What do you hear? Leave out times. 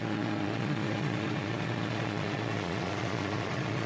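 Snowmobile engine running at a steady cruising speed, heard from the rider's seat.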